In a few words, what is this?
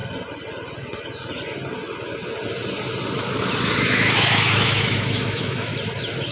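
vehicle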